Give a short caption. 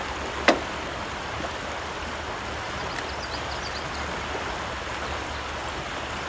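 Fast river current rushing steadily, with a few short sharp clicks and knocks.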